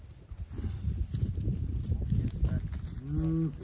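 A cow lowing once, a short moo about three seconds in, after a stretch of low rumbling noise.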